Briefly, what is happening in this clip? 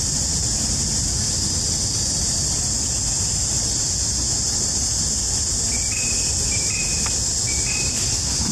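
Steady, high-pitched insect chorus droning without a break.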